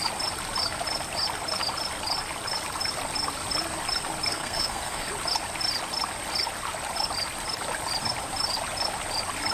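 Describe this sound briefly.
Night insects.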